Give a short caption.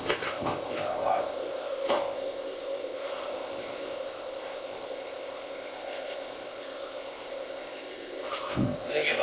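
Vacuum cleaner running steadily with an even, high motor whine, and a few short knocks and clatters in between.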